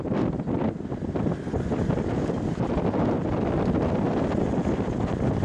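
Wind buffeting the microphone over the steady rumble of a vehicle driving along a road.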